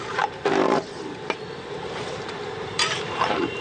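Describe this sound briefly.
A long ladle stirring chicken korma in a large metal cooking pot.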